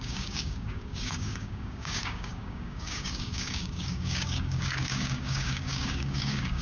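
Scattered crunches and clicks of loose gravel underfoot, irregular and close, over a steady low rumble that grows a little louder in the second half.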